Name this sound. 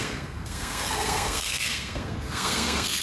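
rug scraping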